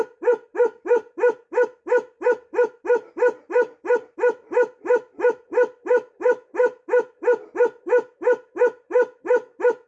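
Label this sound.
dog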